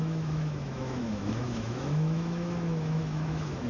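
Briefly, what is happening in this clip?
Jet ski engine running under throttle.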